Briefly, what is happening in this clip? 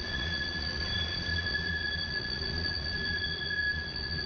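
Freight cars (gondolas and covered hoppers) rolling through a tight curve, their steel wheel flanges squealing against the rail in steady high tones over the low rumble of the wheels.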